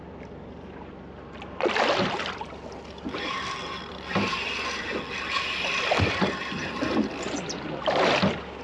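Water slapping and splashing against the side of a boat in irregular surges a second or two apart, with wind on the microphone.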